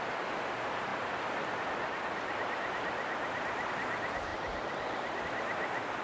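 River water rushing steadily over rocks in a shallow riffle. A faint rapid high ticking trill sounds through the middle of it.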